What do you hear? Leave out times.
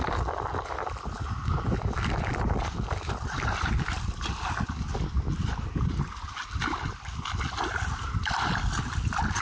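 A German shepherd wading in shallow, calm sea water, with water lapping and wind buffeting the microphone.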